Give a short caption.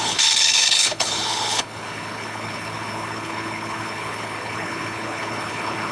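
Steady drone of a light aircraft heard inside the cabin, a low even hum.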